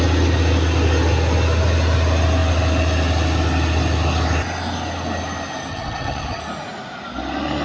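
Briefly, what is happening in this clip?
Caterpillar D6R XL bulldozer's diesel engine running steadily under load.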